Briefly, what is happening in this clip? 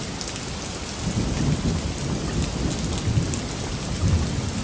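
Thunderstorm.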